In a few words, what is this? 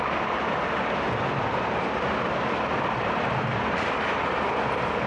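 ambient noise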